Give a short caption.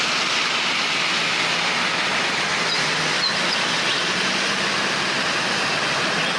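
Steady hiss of a car's tyres running on a wet road.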